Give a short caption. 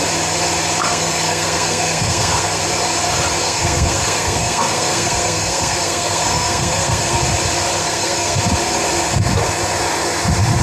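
Steady whirring machine hum with several held tones, under irregular low rumbling and a few faint light clicks.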